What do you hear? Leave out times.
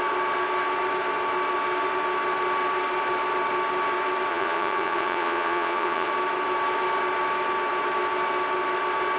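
Yanmar YT333 diesel tractor driving at a steady road speed.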